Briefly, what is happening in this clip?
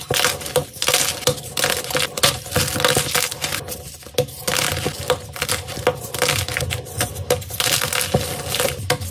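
Hands crushing and snapping blocks of white gym chalk, a dense run of irregular crunches and crumbles as the blocks break apart into powder.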